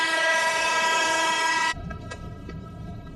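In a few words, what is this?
boat horn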